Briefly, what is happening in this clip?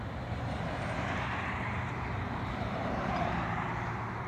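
An SUV driving past on a paved road.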